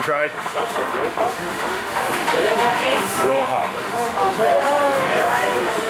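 Speech: a man talking into a handheld microphone.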